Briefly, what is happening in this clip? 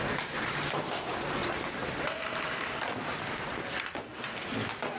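Ice hockey play heard from the stands.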